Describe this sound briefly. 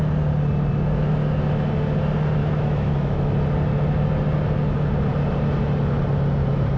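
Can-Am Maverick X3 side-by-side's turbocharged three-cylinder engine running at a steady cruise, a constant low drone holding one even pitch.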